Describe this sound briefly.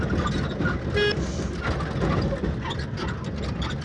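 Vehicle engine running while driving, heard from inside the cab.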